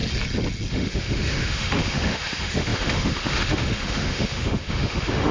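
Downhill mountain bike run: wind buffeting the microphone over the rattle and knocks of the bike and tyres on rough trail.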